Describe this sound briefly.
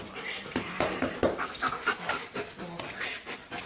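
A dog whimpering amid a run of knocks and scuffing thuds, with a person's voice in the background.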